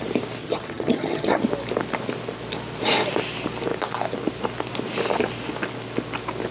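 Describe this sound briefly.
Close-miked eating of soft cakes: chewing with wet mouth clicks and smacks, irregular and close together.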